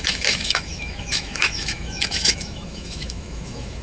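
Short, crisp crackles and clicks as fingers sprinkle the last pansy seeds over dry burnt rice husk in a woven bamboo basket, dying away after about two and a half seconds.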